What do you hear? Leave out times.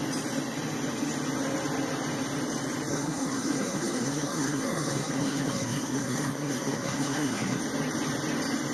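Boxcars of a freight train rolling past on the track: a steady rumble of steel wheels on rail that builds slightly.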